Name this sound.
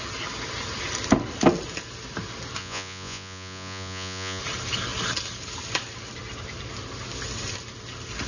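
frying pan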